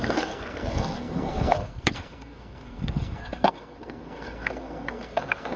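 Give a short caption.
Skateboard wheels rolling and carving over a concrete bowl, the rolling swelling and fading as the rider pumps through the transitions. Several sharp clacks from the board are spread through it.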